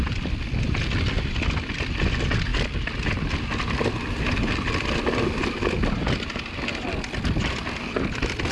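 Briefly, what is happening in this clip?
Mountain bike descending a rough dirt singletrack: continuous tyre noise over dirt and rocks with the bike rattling and clattering, and wind buffeting the microphone.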